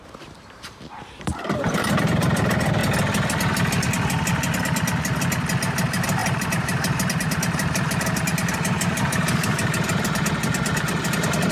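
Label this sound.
outboard motor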